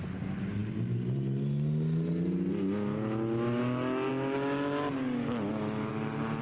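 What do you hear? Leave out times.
Racing car engines running hard as the cars drive through the course.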